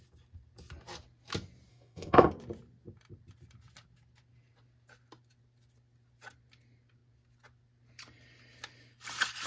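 Light clicks and knocks of a screwdriver and hard plastic parts being handled on a workbench, with one louder clatter about two seconds in. A rough, scratchy rattling starts shortly before the end.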